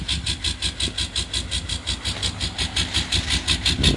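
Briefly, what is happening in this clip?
Old Detroit Diesel V8 idling cold at about −22 °C, its exhaust chuffing in an even, train-like rhythm. It is a cold-start idle with only six of its eight glow plugs working.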